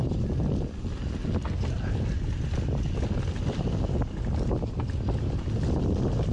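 Wind rushing over the microphone as a mountain bike rides down a dirt singletrack, tyres rolling over dry leaves and dirt, with frequent clicks and rattles from the bike over the rough ground.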